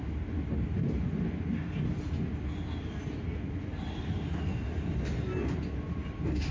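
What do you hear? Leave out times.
Class 385 electric multiple unit running, heard from inside the vestibule: a steady low rumble from the wheels and running gear, with frequent clicks and knocks over the track and faint motor tones.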